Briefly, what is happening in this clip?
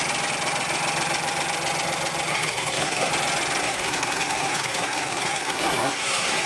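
Reworked two-stroke Tomos moped engine running on its first start after the rebuild, now that its carburettor setting has been corrected.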